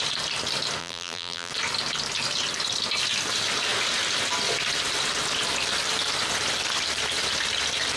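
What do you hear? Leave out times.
Chicken thighs frying in hot oil in a steel wok: a steady, dense crackling sizzle.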